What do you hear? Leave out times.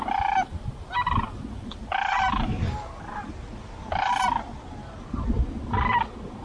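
Sandhill cranes calling.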